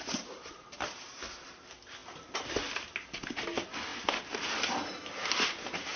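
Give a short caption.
Cardboard box and foam packing rustling and scraping by hand, with scattered clicks and light clinks of metal parts as a CNC router's aluminium frame is unpacked.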